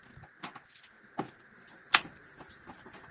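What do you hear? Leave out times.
Hand work on sheet-metal coping: a few sharp, irregular clicks and taps.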